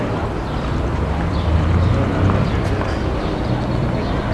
Berlin: Vermessungspunkt Friedelstraße / Maybachufer - Klangvermessung Kreuzkölln ::: 10.06.2011 ::: 18:59
10 June 2011, 18:59